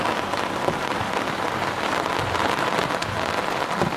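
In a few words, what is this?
rain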